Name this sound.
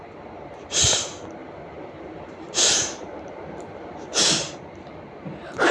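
breathing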